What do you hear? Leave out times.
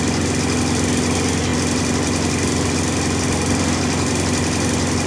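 Single-deck bus's diesel engine idling steadily, heard from inside the passenger saloon, with the body and fittings rattling along with it.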